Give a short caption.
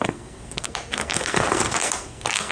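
Clear plastic packaging crinkling in repeated bursts as foam squishy toys are squeezed through their sealed bags.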